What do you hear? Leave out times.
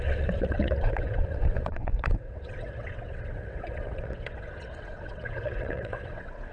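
Pool water gurgling and sloshing around an action camera as it moves under and along the water surface, with frequent sharp knocks and clicks.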